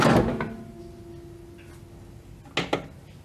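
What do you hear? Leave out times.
Microwave oven running with a steady hum that winds down as it stops.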